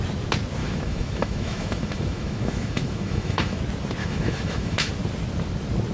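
Sparse, irregular sharp clicks and small snaps, about a dozen, the three loudest falling about half a second in, near the middle and a little past it.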